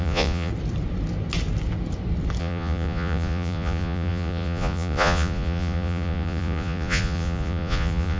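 A metal spoon stirring and mashing moist cornbread dressing in a ceramic bowl: soft wet squishing, with a few sharp clicks of the spoon against the bowl, the loudest about five seconds in. A low steady hum runs underneath.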